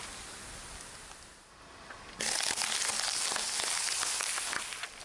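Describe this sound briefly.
Car tyre rolling slowly over one object after another and crushing it: cracking and crackling as a plastic toy cow, peanut shells and an apple break under the wheel.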